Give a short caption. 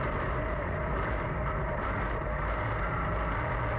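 410 sprint car's V8 engine running at racing speed, heard from inside the cockpit: a loud, steady drone whose pitch wavers slightly as the throttle works.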